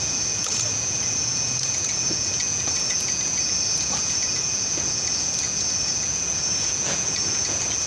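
Night insects chirring in a steady, faint, high-pitched chorus, with a couple of faint clicks about a half and one and a half seconds in.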